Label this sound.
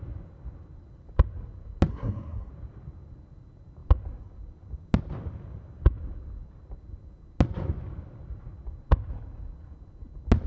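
fireworks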